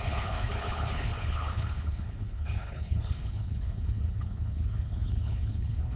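Outdoor ambience: a steady low rumble with a thin, steady high-pitched insect drone over it.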